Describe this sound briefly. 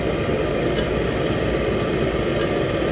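Chicken simmering and sizzling in gravy in a steel wok over a commercial gas burner, under a steady rushing noise.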